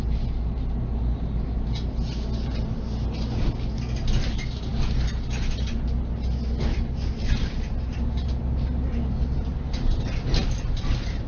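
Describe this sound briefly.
Inside a SOR NB 12 city bus under way: the engine's steady low drone with constant rattling and creaking of the body and fittings.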